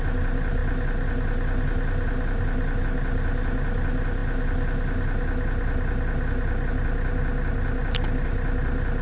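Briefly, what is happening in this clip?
Mercedes-Benz Citaro city bus engine idling steadily while the bus stands still.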